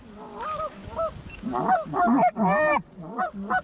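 Canada goose honks and clucks, many short calls close together and overlapping, loudest and densest about two to three seconds in, then coming at about three a second.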